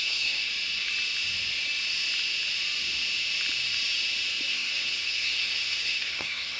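Steady, loud, high-pitched drone of an insect chorus. A few faint rustles and clicks come through beneath it, most of them around six and a half seconds in.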